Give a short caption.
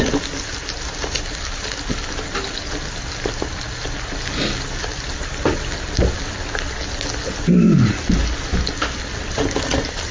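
Eggs frying in a nonstick pan over an alcohol stove: a faint, steady sizzle. A few light knocks and clicks of the pan and its clip-on gripper handle come through it.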